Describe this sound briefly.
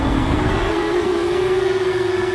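FPV quadcopter's brushless motors and propellers whining in flight, a steady buzzing tone.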